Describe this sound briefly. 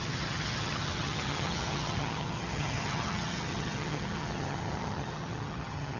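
Boeing 737-800 on final approach: the steady rushing hum of its CFM56 turbofan engines, mixed with wind noise on the microphone.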